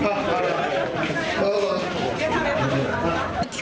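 Several people talking over one another, with someone urging "come on, don't be afraid".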